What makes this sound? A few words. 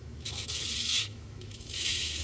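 straight razor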